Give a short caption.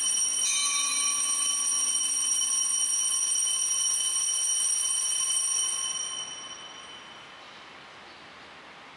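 Altar bells rung for the elevation of the host at the consecration.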